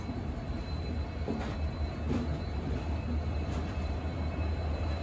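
Indian Railways express train running on the rails: a steady low rumble with a few sharp clicks and a faint high squeal from the wheels.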